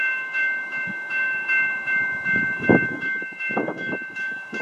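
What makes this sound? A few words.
crossing bell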